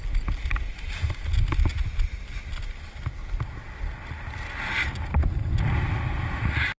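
Wind buffeting the camera microphone during a paraglider's take-off run and lift-off: a gusty low rumble with a few sharp knocks, the loudest about five seconds in. It cuts off suddenly near the end.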